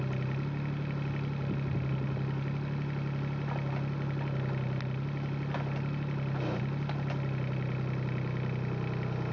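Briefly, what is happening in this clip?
Kubota KX36-3 mini excavator's diesel engine running steadily while the boom and bucket dig, with a few sharp clicks and knocks from the digging now and then.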